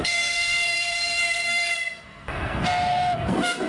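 Train horn sounding over the rumble of a moving train: one long steady blast of about two seconds, then after a short pause two shorter blasts.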